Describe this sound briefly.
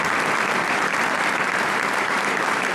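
Live concert audience applauding.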